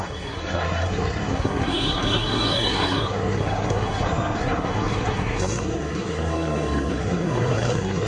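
Vintage Amphicar's rear-mounted four-cylinder engine running close by with a steady low note. About five seconds in, its pitch rises and changes as the car pulls away.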